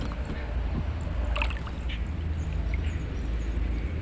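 Shallow water sloshing and splashing as someone wades, over a steady low rumble; a brief sharper splash about one and a half seconds in.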